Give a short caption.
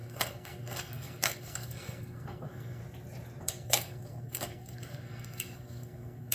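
Kitchen shears cutting through a raw turkey's rib bones along the backbone: irregular sharp cracks and snips, a few louder snaps spread through, over a low steady hum.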